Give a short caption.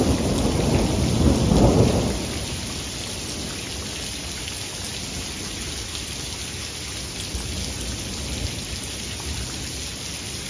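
Thunderstorm: steady rain falling throughout.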